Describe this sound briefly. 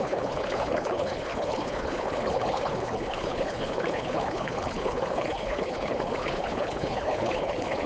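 Bath water trickling steadily, an even, continuous running-water sound without pauses.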